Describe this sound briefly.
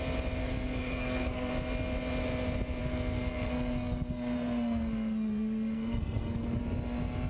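2006 Suzuki GSX-R 750's inline-four engine under way at speed at fairly steady revs, over a steady rush of wind, heard from a camera mounted on the gas tank.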